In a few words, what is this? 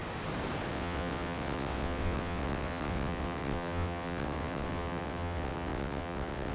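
wind and surf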